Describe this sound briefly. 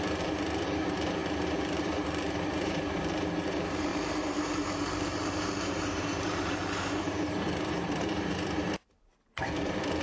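Drill press motor running while its bit bores holes into multiplex plywood, a steady machine hum with the rasp of the bit cutting wood.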